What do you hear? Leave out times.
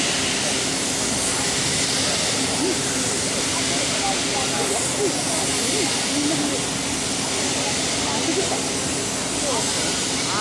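C56 160 steam locomotive moving off slowly with steam hissing steadily from its open cylinder drain cocks.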